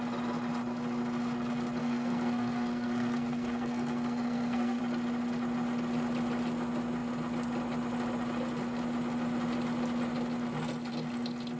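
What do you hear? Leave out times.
A few light clicks of the drill press vise being handled.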